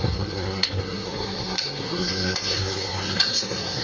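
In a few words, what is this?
machine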